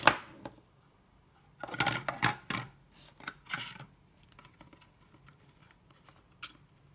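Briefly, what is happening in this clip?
Intermittent clicks, knocks and light rattles of black plastic enclosure halves and small tools being handled and set down on a workbench cutting mat.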